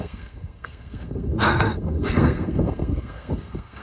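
Wind rumbling on a handheld microphone and footsteps on a concrete driveway, with a short hissing sound about one and a half seconds in.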